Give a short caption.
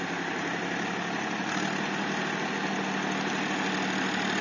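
Powertrac tractor's diesel engine running steadily as it pulls a rotavator through flooded paddy mud, growing gradually louder as the tractor comes close.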